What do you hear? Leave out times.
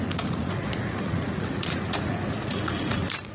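Scissors snipping and a foil snack packet crinkling as it is cut open: a scattered string of sharp clicks and rustles.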